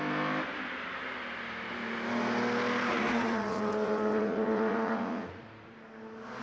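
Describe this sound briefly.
A 3-litre BMW E30 hillclimb race car at full throttle, its engine note climbing hard.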